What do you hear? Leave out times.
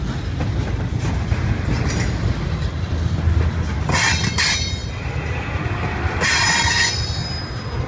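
Double-stack container train of well cars rolling past.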